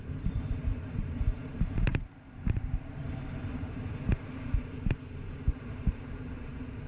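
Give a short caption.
Riding noise picked up by a bike-carried GoPro while rolling over sand dunes on a fat bike: a steady low rumble of tyres and rushing air, with scattered sharp knocks and rattles as the bike and camera jolt.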